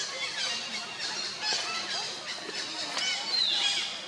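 An infant long-tailed macaque gives high-pitched squeals, the loudest a falling squeal about three and a half seconds in, over scattered high chirps.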